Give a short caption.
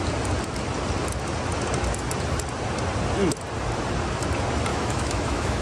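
Steady rushing outdoor noise throughout.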